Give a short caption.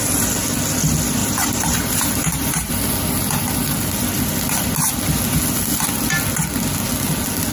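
Sliced onions and tomato paste sizzling as they simmer in a steel wok.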